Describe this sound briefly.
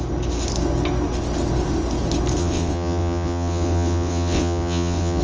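A cat licking, biting and chewing a catnip-filled fabric snake toy: irregular small wet clicks and smacks over a steady low hum.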